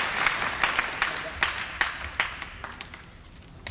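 Audience applause dying away into scattered claps. Near the end comes a single loud, sharp smack with a low thud under it, from the wushu competitor's opening move.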